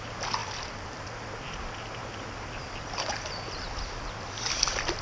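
A hooked rock bass splashing at the surface of the creek three times, the loudest splash about four and a half seconds in, over the steady hiss of flowing water.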